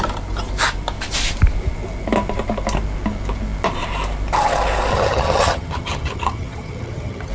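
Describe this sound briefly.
Plastic clicks and scrapes of ink dampers and tubes being handled inside an opened Epson ink-tank printer.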